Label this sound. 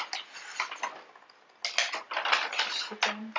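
packaging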